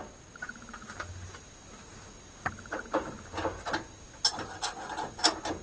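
Light metallic clicks and ticks from a wrench tightening the drawbar that holds the end mill in a benchtop milling machine's spindle, with two short runs of rapid clicking and a sharper click near the end.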